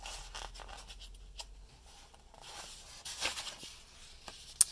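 Paper page of a picture book rustling and sliding as it is turned by hand, with a sharp click near the end.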